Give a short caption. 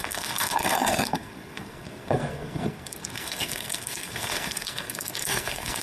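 Old slime being mixed and stretched by hand: an irregular run of sticky pops, clicks and crackles.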